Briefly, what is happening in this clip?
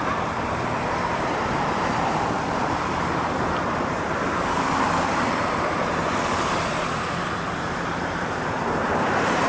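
Road traffic: cars passing on the street, swelling and fading several times.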